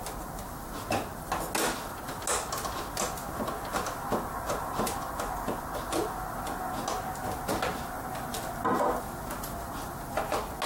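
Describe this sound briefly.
Small scattered clicks and taps of a GeForce GTX 680 graphics card being handled and seated in a PC case's expansion slot.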